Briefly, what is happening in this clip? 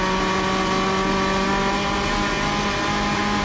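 Skoda Octavia vRS land-speed car's turbocharged engine under full load, heard inside the cabin.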